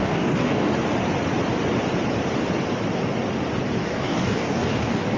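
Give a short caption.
Heavy storm surf from a passing hurricane breaking continuously over rocks and onto the beach, a steady, unbroken wash of water noise.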